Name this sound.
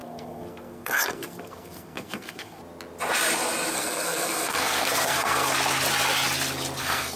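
running water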